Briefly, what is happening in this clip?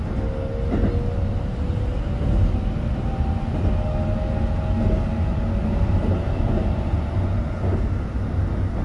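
Keikyu New 1000 series train's Siemens GTO VVVF inverter sounding its rising stepped 'doremifa' scale as the train accelerates, heard inside the car over the motor and wheel rumble.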